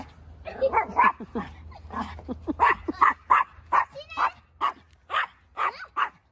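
Small dog, a Pomeranian, barking in a fast run of sharp barks, two or three a second, for about six seconds before stopping.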